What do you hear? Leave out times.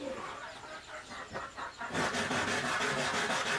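Scattered knocks and bird calls, including a dove cooing.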